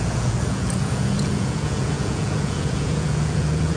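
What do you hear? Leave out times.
A steady low engine hum from a motor vehicle running off-screen, with a few faint high ticks.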